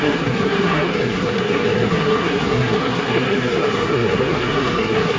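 Case tractor engine running steadily while driving a John Deere hay baler, heard from inside the cab, with a constant whine over the rumble.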